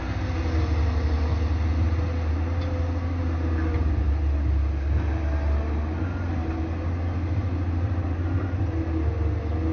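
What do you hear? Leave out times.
Caterpillar 320B hydraulic excavator's diesel engine running under load with a deep steady rumble as it digs and loads dirt into a dump truck, its note wavering with the hydraulic work.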